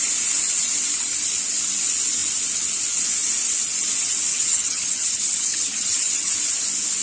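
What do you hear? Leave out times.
Fish pieces sizzling in hot oil in a frying pan: a loud, steady, even hiss.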